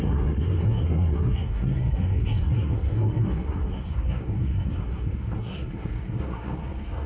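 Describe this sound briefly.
A Kinki Sharyo/Kawasaki-built MTR Tuen Ma line train running, heard from inside the car.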